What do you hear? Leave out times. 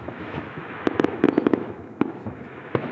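Fireworks display.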